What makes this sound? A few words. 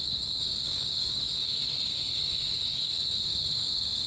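insects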